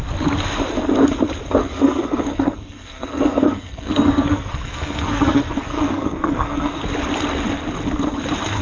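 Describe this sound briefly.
Water rushing and splashing against the nose of a stand-up paddleboard running downwind, with wind buffeting the microphone, rising and falling in surges.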